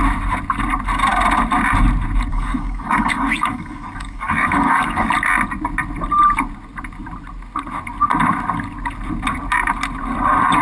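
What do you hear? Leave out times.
Water rushing and splashing along the hull of a Laser sailing dinghy under way, with wind buffeting the microphone and occasional sharp knocks.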